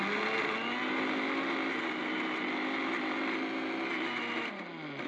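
Electric mixer grinder running, its jar grinding onion and garlic into paste. The motor spins up at the start, runs steadily, then winds down near the end as it is switched off.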